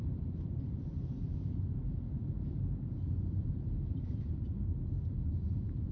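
Steady low rumble of a car driving along, with road and engine noise and no marked changes.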